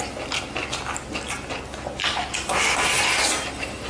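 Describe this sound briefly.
Chopsticks clicking and scraping against a metal rice bowl as rice and braised beef are scooped up and eaten.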